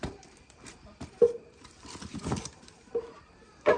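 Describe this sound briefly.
Taped cardboard shipping box handled and turned over in the hands: rustling of cardboard and plastic tape with several sharp knocks.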